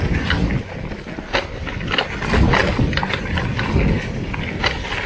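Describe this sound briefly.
Mountain bike clattering down a rough singletrack.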